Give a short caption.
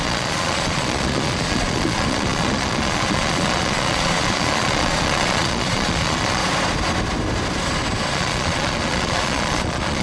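Tractor engine running while a 36-ton beet cart's conveyor runs, with sugar beets tumbling off its top end into a truck trailer. The result is a steady, dense mechanical rumble.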